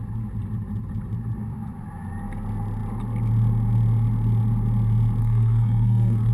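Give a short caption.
Motorboat engine running at low speed.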